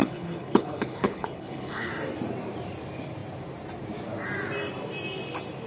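A crow cawing three times, each caw a short harsh call, the first about two seconds in. A quick series of sharp clicks comes in the first second and a half.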